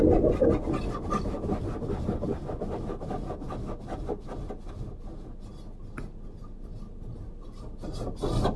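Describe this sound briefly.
Carwash spray jets pelting the car's roof and windows, heard from inside the car, with a rapid rasping patter.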